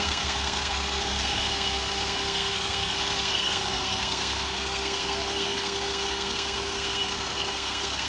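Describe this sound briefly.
Heavy forklift's diesel engine running with a high, rapidly repeating beeping warning tone and a steady whine.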